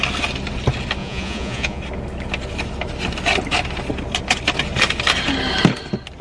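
Close clicks and knocks of things being handled inside a car, over a steady low cabin hum. The knocks come thickest late on and end in one sharp knock, after which the hum cuts off suddenly.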